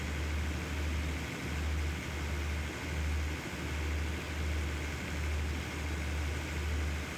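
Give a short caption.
Diesel engines of a standing passenger train idling.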